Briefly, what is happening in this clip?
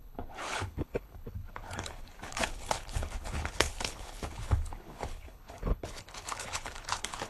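A sealed trading-card box being torn open and its wrapped card packs handled: irregular tearing, rustling and crinkling of wrapper and cardboard.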